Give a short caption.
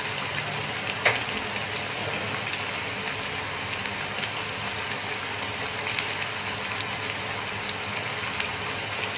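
Battered pieces frying in a pan of hot oil: a steady sizzle with scattered sharp crackles and pops.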